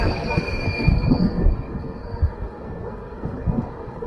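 Road and wind noise from a moving vehicle: an irregular low rumble with gusty buffeting on the microphone, and a thin high whine that fades out about two seconds in.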